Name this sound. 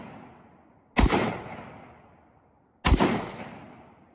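rifle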